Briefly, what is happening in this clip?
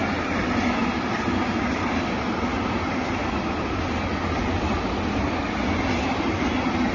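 Intermodal freight train of container wagons passing at speed.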